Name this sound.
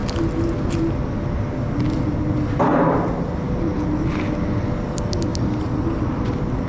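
bang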